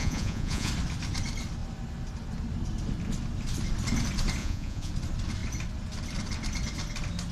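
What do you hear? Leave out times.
Inside a Volvo 7000 city bus on the move: its Volvo D7C250 diesel engine running with a steady low hum, along with road noise and the rattle of the bus's fittings. Sharp knocks come now and then.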